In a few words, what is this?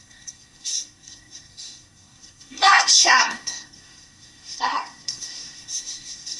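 foil wrapper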